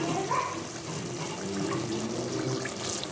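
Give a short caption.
Chicken and potato stew bubbling in a pot as it simmers, stirred now and then with a wooden spoon.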